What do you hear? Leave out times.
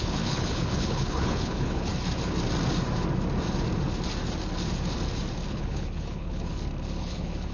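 Blizzard wind blowing hard and without let-up, storm gusts of 120–130 km/h, with a heavy low rumble of wind buffeting the microphone.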